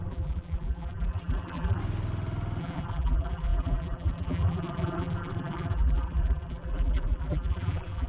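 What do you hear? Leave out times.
Honda Super Cub C125's single-cylinder 125 cc engine and exhaust running as the bike is ridden. It rises in pitch several times as it accelerates through the gears.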